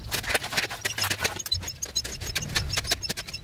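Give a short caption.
A wooden board scrapes and taps over a wet concrete-and-gravel slab as it is levelled by hand, with loose gravel crunching and a few dull thumps.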